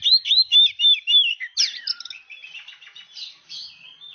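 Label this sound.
magpie-robin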